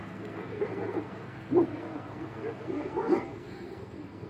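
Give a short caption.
Turkish shepherd dogs whining and yipping: a string of short, arching cries.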